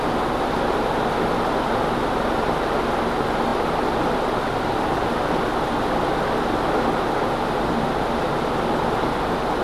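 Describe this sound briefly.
Leslie Locke (Evergo) Scottsdale 48-inch ceiling fan running at a constant speed: an even rush of air from the spinning blades, with a faint low hum underneath.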